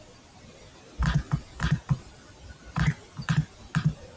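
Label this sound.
computer mouse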